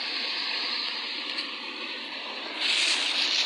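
Steady rush of a stream running over rocks. From about three seconds in, a plastic bag is handled close by, making a louder, uneven crinkling.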